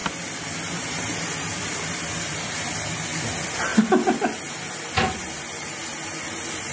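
A steady hiss, as of water running or a fan, that starts just as the bathroom door opens and holds level throughout. A single sharp click comes about five seconds in.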